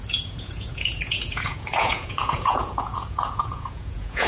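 Cut-open water squishy toy being squeezed, its watery contents squelching and dripping into a glass bowl: a string of short, irregular wet squelches, with a brief squeaky tone in the middle and a louder squelch near the end.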